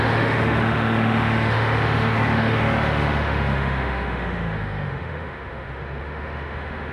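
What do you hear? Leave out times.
Aerobatic biplane's piston engine and propeller running at high power under manoeuvre, with rush of air, the pitch shifting a little.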